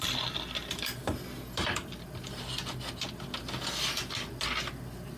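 Scattered light clicks and knocks of wooden jig parts and hardware being handled, set down and fitted onto a plywood sander table, with a small cluster of taps a little past the middle.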